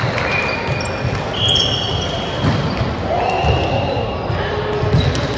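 Sneakers squeaking on a hardwood sports-hall court during indoor volleyball play: several short high-pitched chirps, with low thuds of feet and a few calls from players.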